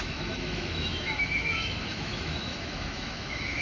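Steady low rumble of road traffic, with a sharp click just after the start and a few brief high-pitched tones in the middle and near the end.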